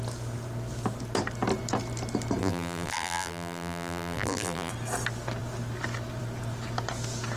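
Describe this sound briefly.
A spoon stirring hot oil into flour in a glass bowl: scattered clinks and taps of the spoon against the glass.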